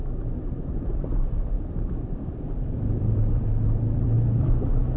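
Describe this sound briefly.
Toyota FJ Cruiser's 4.0-litre V6 engine running at low trail speed, pulling harder in four spells as throttle is added.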